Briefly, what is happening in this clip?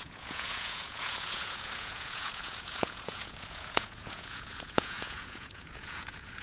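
Fire crackling.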